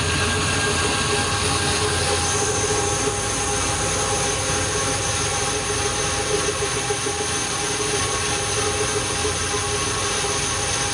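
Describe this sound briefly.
Bandsaw running steadily, its blade cutting through a thick round slab of log.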